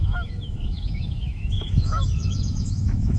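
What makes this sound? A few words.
waterbirds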